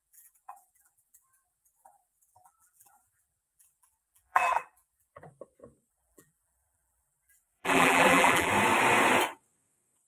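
Electric mixer grinder running at full speed for under two seconds, grinding soaked flattened rice into batter; it starts and stops abruptly. A short clatter of the steel jar and lid comes about halfway, before the grinding.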